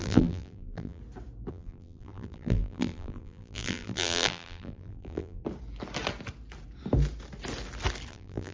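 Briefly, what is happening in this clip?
Cardboard box and paper packaging being opened and handled: irregular rustling, crinkling and sliding, with a few soft knocks.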